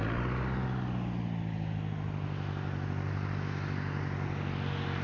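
Low, steady engine rumble with a slight rise in pitch as it starts, like a motor idling.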